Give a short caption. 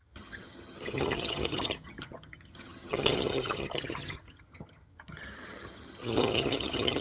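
A person drinking from a water fountain.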